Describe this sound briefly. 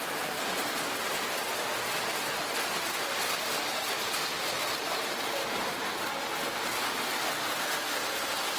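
O scale three-rail model trains running around metal track loops: a steady, dense rattling rumble of metal wheels and motors on the rails.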